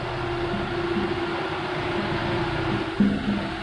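Marker writing a word on a whiteboard, faint against a steady background hum, with a small knock about three seconds in.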